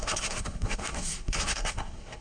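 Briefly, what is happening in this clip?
Writing on paper: a steady run of quick scratching strokes.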